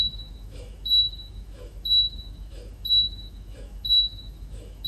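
Philips UVC Disinfection Trolley Gen 2 beeping, short high beeps about once a second: its warning countdown before the UV-C lamps switch on.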